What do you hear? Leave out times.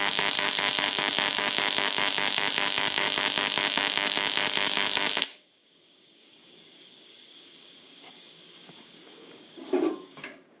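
AC pulse TIG welding arc on aluminium from a YesWelder TIG-250P ACDC inverter welder: a loud, even buzz with a fast regular pulsing.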